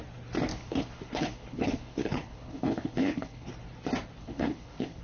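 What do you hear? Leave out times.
French bulldog biting and chewing at the cap of an empty plastic water bottle.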